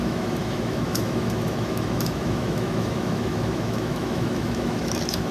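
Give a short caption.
Electric fan running steadily, a constant hum and rush of air, with a few faint short clicks.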